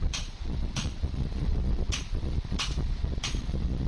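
Hammer striking steel five times at an uneven pace, each blow a sharp metallic clang with a brief ring, over a steady low rumble.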